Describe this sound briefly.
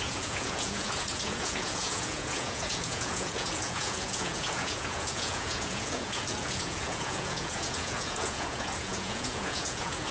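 Steady rain falling, an even hiss dense with the patter of individual drops, used as the backdrop track of a subliminal recording.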